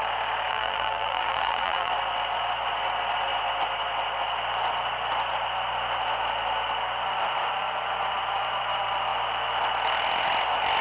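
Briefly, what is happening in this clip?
Steady, loud rush of wind and road noise on a camera mounted to a moving ATV-type vehicle, with a faint engine drone underneath.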